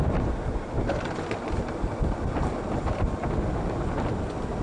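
Wind buffeting the microphone of a golf cart driving along a paved path: a steady rushing noise with uneven low thumps.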